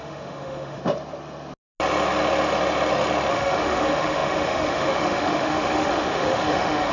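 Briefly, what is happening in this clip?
Timberpro TF840B tracked forwarder's diesel engine running steadily as the boom and grapple work.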